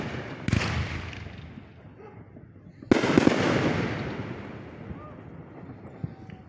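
Fireworks going off: a booming burst just under a second in and a louder one about three seconds in with a quick run of cracks, each rolling away in a long echoing rumble.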